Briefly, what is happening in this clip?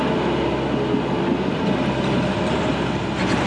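Cat D6K2 LGP crawler dozer's diesel engine running under load, its pitch rising and falling as the machine works.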